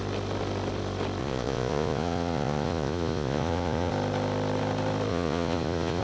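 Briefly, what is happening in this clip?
BMW R1200GS boxer-twin engine running at cruising speed on the move, with wind rushing over the microphone.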